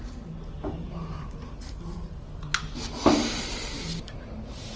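Small metallic clicks and ticks from handling the carbon brushes and brush holder of a gearbox actuator's electric motor, with one louder short scraping rush about three seconds in.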